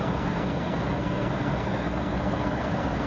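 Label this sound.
truck engine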